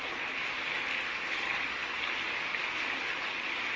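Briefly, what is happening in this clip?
Pork shoulder steaks sizzling steadily as they shallow-fry in oil in a frying pan, with a fine crackle of spitting fat running through the hiss.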